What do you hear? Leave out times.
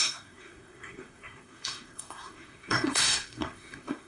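A person chewing crunchy salted peanuts close to the microphone: scattered small crunches and clicks.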